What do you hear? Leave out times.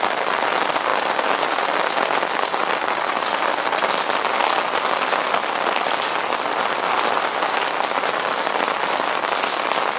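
Heavy rain falling steadily on wet streets: an even hiss packed with tiny ticks of drops landing.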